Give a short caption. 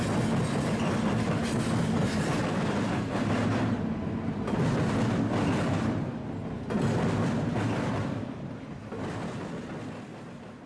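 BNSF diesel-hauled freight train passing.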